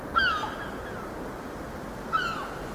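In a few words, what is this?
bird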